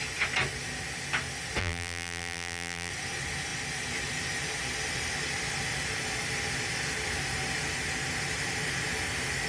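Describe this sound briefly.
Steady hiss and rumble of a Long Island Rail Road M3 railcar, heard inside its small steel restroom.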